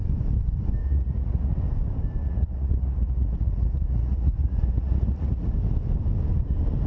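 Airflow buffeting the microphone of a paraglider pilot's camera in flight, a loud, steady, deep rumble. A few faint, short beeps from a flight variometer come through now and then.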